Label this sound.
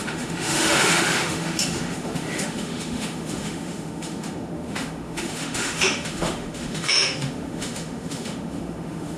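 ramekins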